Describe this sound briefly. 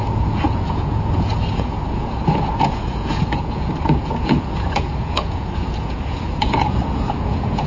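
Scattered light clicks and taps of hand tools and parts being handled in a car's engine bay, over a steady low hum.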